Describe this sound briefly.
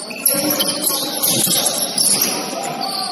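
Basketball being dribbled on a hardwood gym floor.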